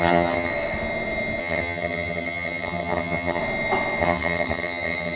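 Spiral vacuum tumbler's electric drive running after being switched on at its push-button pendant: a steady motor hum with a high, even whine. It starts suddenly and cuts off near the end when it is stopped.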